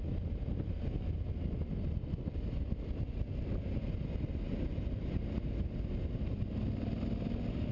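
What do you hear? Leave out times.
Yamaha Super Ténéré's parallel-twin engine running under way, its pitch rising and falling a little through the bends, mixed with heavy wind rush on the bike-mounted microphone.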